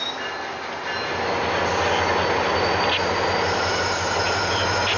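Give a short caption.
A MARC commuter train's diesel locomotive sounds its multi-chime air horn as it approaches.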